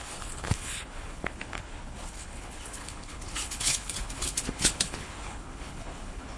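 Scattered light clicks and scuffs of footsteps on concrete, busiest in the middle, over a low background rumble.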